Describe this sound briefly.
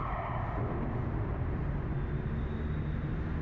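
Drift car's engine and exhaust running hard inside a road tunnel.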